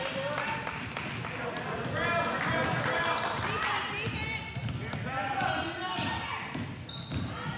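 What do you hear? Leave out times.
A basketball bouncing repeatedly on a hardwood gym floor, with indistinct talk and calls from players and spectators throughout, echoing in a large gym.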